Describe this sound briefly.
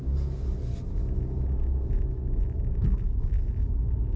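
Car road noise and engine rumble heard from inside the cabin while driving on a city street.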